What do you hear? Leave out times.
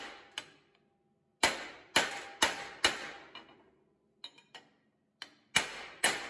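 Ball-peen hammer striking a 26 mm steel socket that is used as a driver, tapping a new sealed ball bearing into a mini bike torque converter cover by its outer race. Sharp metallic blows, each with a short ring, come in bunches of three or four with a few lighter taps between them.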